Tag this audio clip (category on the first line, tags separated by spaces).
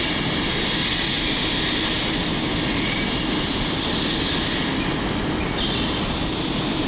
Soundscapes > Nature
Dendrophone artistic-intervention soundscape weather-data modified-soundscape phenological-recording nature alice-holt-forest data-to-sound natural-soundscape raspberry-pi field-recording sound-installation